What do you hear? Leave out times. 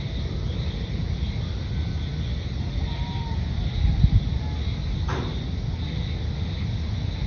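Dusk outdoor ambience: a steady high drone of insects over a low rumble.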